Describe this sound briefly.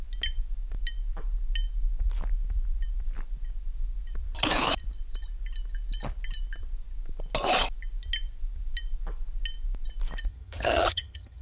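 Sound-designed drinking scene.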